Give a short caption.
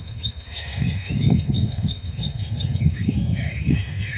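Birds chirping over a steady, rapid, high-pitched pulsing of insects.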